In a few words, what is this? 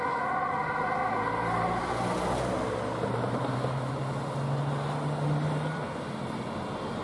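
ambulance siren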